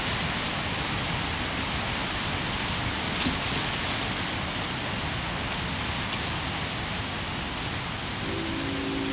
Castlewood Loop, Eureka, Missouri, USA - Tall Grass
Wind gusts through tall dry grass. Distant train horn starts at 1:23.
17 October, 16:13